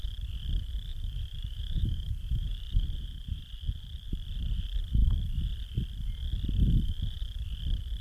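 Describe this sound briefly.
A dense chorus of frogs keeps up a steady, pulsing high trill, over a loud, gusty low rumble of wind on the microphone.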